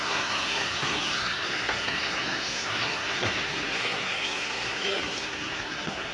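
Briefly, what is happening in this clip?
Marinated chicken pieces sizzling steadily in hot oil and onions in a frying pan, with a few clicks and scrapes from a wooden spatula as the pieces are turned.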